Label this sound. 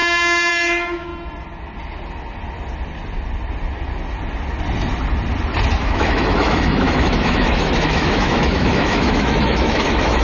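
passenger train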